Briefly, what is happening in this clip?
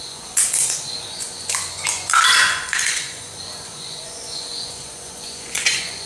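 An egg cracked with one sharp tap.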